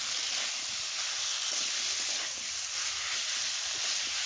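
Raw jackfruit chunks frying in hot oil and spice paste in a metal kadai, a steady loud sizzle that grows louder at the very start, while a metal spatula stirs and scrapes them around the pan. This is the bhuna stage, the jackfruit being fried down in the masala.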